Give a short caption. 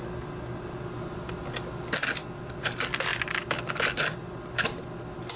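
Electra radio-recorder.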